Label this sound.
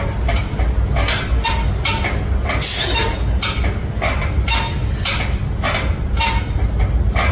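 breathing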